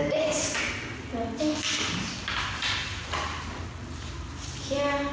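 Speech: a woman talking in short phrases with pauses between them.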